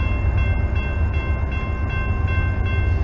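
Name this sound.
train horn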